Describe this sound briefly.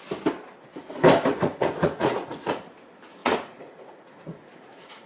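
Kitchen clatter of containers knocking and clinking as things are moved about in an open refrigerator.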